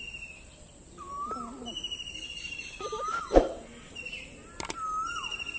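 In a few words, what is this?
bird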